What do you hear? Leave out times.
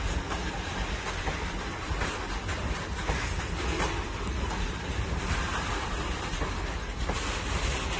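A freight train's wagons rolling past on the adjacent track: a steady clatter of steel wheels on the rails.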